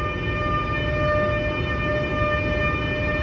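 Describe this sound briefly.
A steady, high-pitched whine with overtones, holding one pitch over a low rumble.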